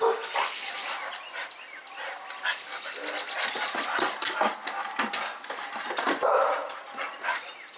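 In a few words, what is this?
dog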